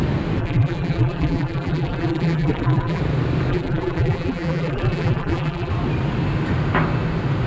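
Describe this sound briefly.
Steady hum of city street traffic, motorbike and car engines passing close by.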